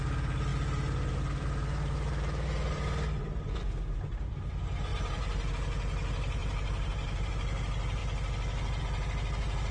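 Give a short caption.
1989 Ford F250's 5.8-litre V8 running steadily under way, heard from inside the cab, now fed by a newly replaced in-tank fuel pump.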